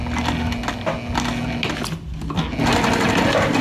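Juki TL2010Q sewing machine stitching a seam through cork fabric, its motor humming with a run of needle strokes, then a sharp click about two seconds in and a short further run of stitching near the end.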